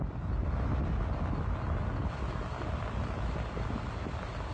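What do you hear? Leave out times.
Low rumble of a car driving through city traffic, with wind buffeting the microphone.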